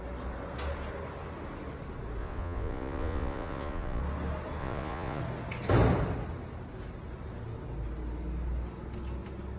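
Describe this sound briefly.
Hand-tool work on brake line fittings with a line wrench.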